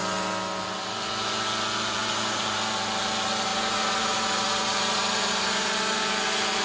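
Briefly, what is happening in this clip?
Small unmanned crop-spraying helicopter's engine and rotor running steadily as it flies low over a paddy field.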